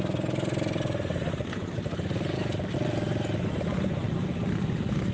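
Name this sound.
ATV engine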